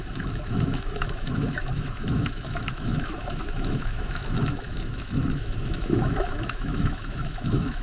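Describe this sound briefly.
Muffled water noise on a submerged camera held by a snorkeler.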